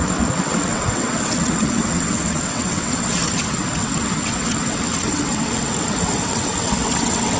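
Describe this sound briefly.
Outdoor ambience: a steady high-pitched insect drone over a low hiss.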